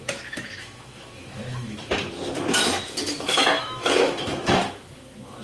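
Clinks and knocks of kitchenware, with several sharp knocks between about one and a half and four and a half seconds in: eggs being tapped on a glass mixing bowl to crack them.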